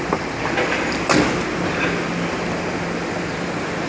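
A car door of a Dodge SRT-4 slammed shut once, a single sharp thump about a second in, over a low steady hum.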